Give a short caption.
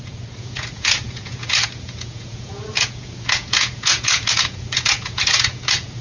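Plastic 3x3x3 speedcube being turned fast during a speedsolve: runs of quick clicks and clacks as the layers snap round, broken by short pauses.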